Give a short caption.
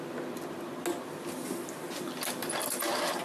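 Hands working a badminton stringing machine and its string while the crosses are tensioned: scattered sharp clicks and taps with short rustles of string, over a faint steady hum.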